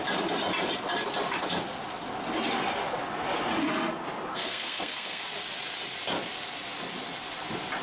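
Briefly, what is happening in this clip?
Steady hiss of a gas burner flame under a steel wok, with a metal ladle clinking and scraping in the wok as spinach curry is cooked.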